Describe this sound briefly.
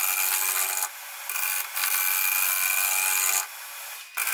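Turning tool taking a coarse roughing cut on spalted beech blanks spinning on a wood lathe, knocking off the heavy wood and sharp corners.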